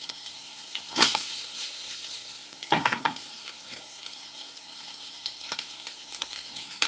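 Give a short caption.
Shredded chicken, button mushrooms and sliced green olives sizzling steadily as they sauté in margarine in a frying pan.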